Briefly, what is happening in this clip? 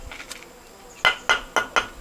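A brick trowel tapping freshly laid bricks down into wet mortar, in two quick runs of sharp knocks.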